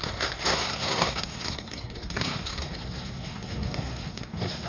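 Rustling and crinkling of a plastic-film-covered diamond painting canvas being unfolded and handled. The rustling is loudest in the first second or so, then goes on more faintly.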